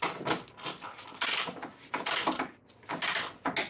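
Hand ratchet wrench tightening strut nuts in short strokes, with a quick rattle of ratchet clicks on each back-swing, about five strokes a little under a second apart.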